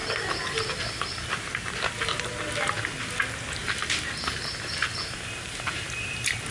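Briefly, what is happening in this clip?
Close-up eating sounds: a person chewing rice and dal with wet lip-smacks and small mouth clicks, and fingers mixing the food on a plate.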